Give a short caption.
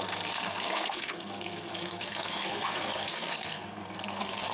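Top-loading washing machine in its wash cycle: water and clothes sloshing and splashing in the drum over a low motor hum.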